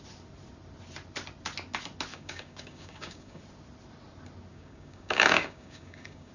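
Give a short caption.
A tarot deck being shuffled by hand.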